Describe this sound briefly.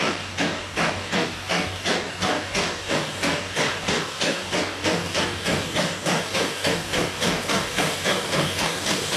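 LSWR T9-class 4-4-0 steam locomotive No. 30120 working a train.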